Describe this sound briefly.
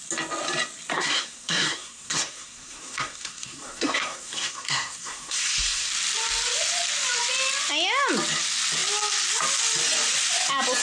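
Diced apples in butter and brown sugar sizzling in a cast iron skillet.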